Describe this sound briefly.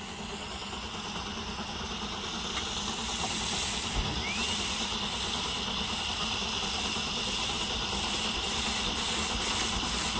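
Case steam traction engine running.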